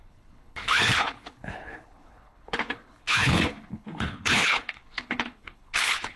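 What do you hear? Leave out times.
Handheld power tool running in repeated short bursts, its whine rising and falling each time, as the bolts of a refitted automatic-transmission pan are driven in.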